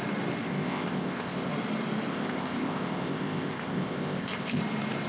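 Steady outdoor ambience: a continuous high-pitched insect trill over a low hum, with a couple of faint clicks about four and a half seconds in.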